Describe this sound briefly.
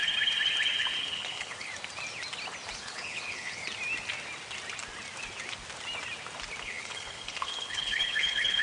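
Outdoor animal chorus of rapid high trills, fading in from silence and swelling and easing in long waves over a faint hiss.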